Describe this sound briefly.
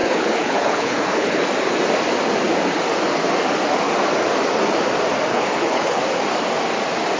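Steady rush of a burn's white water tumbling over rocky cascades and small waterfalls.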